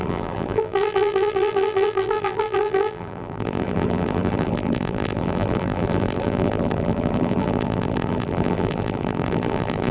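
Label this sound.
vehicle horn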